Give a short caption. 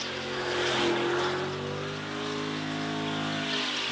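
Car engine held at high revs in a burnout, rear tyres spinning and squealing.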